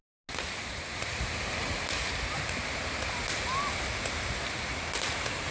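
Sea waves washing onto a sandy beach: a steady rushing of surf, with a few sharp clicks over it. It cuts off suddenly near the end.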